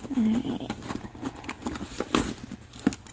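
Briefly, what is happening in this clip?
Cardboard shipping box being worked open with a letter opener: scraping, tearing and rustling of cardboard and packing tape.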